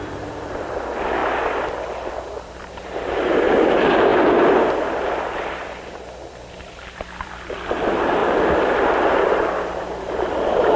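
Small waves washing in on a sandy beach: about four swells of surf rise and fall away, the loudest about three and a half seconds in.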